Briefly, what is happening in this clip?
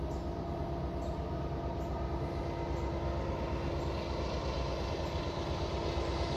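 A CSX mixed freight train's diesel locomotives approaching: a steady low rumble that grows louder throughout.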